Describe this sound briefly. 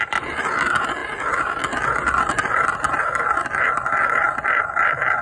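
Glass cat's-eye marbles rolling round and round a plastic marble-run funnel bowl, a steady scraping whirr.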